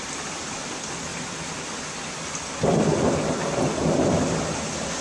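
Steady rain, then about halfway through a peal of thunder breaks in suddenly and rumbles for a couple of seconds before easing back under the rain.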